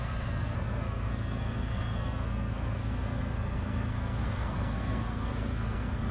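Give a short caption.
Auto rickshaw engine running steadily at a constant speed, heard from the passenger seat of the open cabin, with road and traffic noise.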